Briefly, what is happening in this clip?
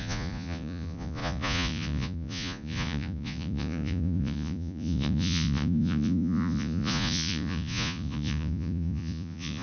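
A sheet of origami paper being folded and creased by hand: irregular crisp rustles and crinkles with short sharp creasing strokes.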